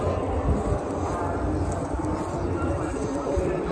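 Indistinct voices of people talking in the background over a steady low rumble, typical of wind on the microphone or distant vehicles.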